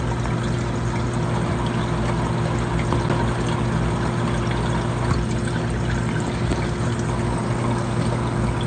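Reef aquarium's circulating water trickling and pouring steadily, with a steady low hum underneath.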